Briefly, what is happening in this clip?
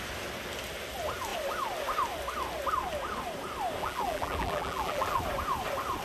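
Hurricane-force wind and heavy rain.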